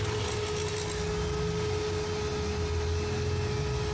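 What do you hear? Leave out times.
Small 12 V DC motor fitted into an old PC cooling fan's frame, running with a steady high whine.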